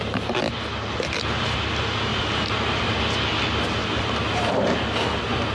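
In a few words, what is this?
workshop noise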